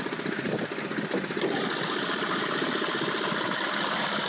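GM 6.5-litre turbo-diesel V8 idling with a steady diesel clatter, growing louder over the few seconds. A single sharp click comes about one and a half seconds in.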